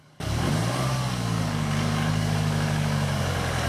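Ford Transit van's engine running close up. It comes in suddenly about half a second in, rises briefly in pitch and then holds a steady note under a loud rushing noise.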